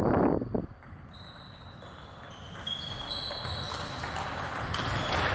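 Table tennis rally: the ball ticking off the bats and the table. A loud rush of noise at the start cuts off suddenly about half a second in.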